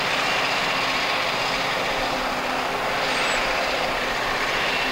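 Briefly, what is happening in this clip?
New Holland tractor's diesel engine running steadily as it pulls a silage trailer along a rough farm track.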